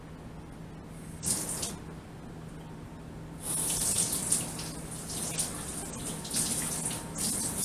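Kitchen sink tap running in spurts: a short burst of water about a second in, then water running and splashing unevenly from about halfway through to the end.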